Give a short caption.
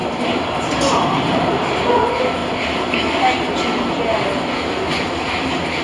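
Steady rumble and rattle of people walking along an airport boarding corridor, with a pushchair's wheels rolling over the floor, light clicks and indistinct voices.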